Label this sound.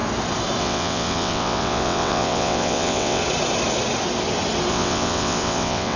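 insects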